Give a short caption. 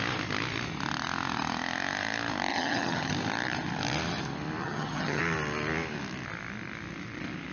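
Kawasaki motocross bikes racing past, engines revving up and falling off as the riders work the throttle through the turns.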